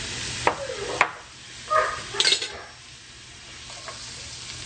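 Diced onion sizzling in olive oil in a cast-iron skillet, being stirred with a wooden spoon near the end. A few short pitched vocal sounds come over the sizzle about one second and two to two and a half seconds in.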